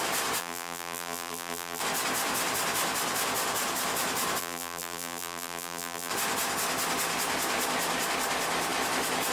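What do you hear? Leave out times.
Log sawmill machine running steadily, its saws cutting through a log as spiked feed rollers drive it through. A dense, even whir of saw and motor.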